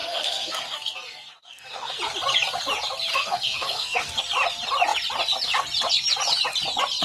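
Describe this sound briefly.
A flock of chickens: chicks peeping continuously in many short, high-pitched calls, with hens clucking underneath.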